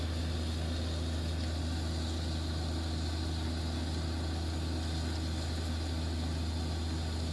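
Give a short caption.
Borewell drilling rig running steadily while drilling, with mud and water flushing up out of the bore: an unbroken heavy engine drone with a deep hum and a hiss above it.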